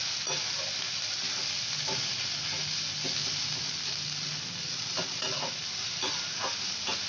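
Sliced onions sizzling in hot oil in a kadhai while a metal spatula stirs and scrapes them, with sharp clicks of the spatula on the pan now and then. The onions are just starting to turn reddish.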